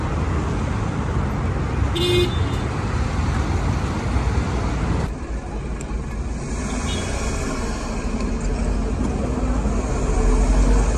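Busy city road traffic, with a short car-horn toot about two and a half seconds in. After an abrupt change about halfway through, the steady low rumble of a car driving along a city street.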